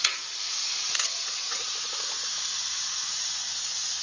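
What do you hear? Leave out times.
Scattered knocks, clicks and clatter of things being handled.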